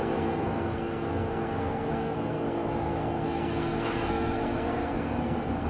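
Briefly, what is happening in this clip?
Pullman Standard R46 subway train at a station.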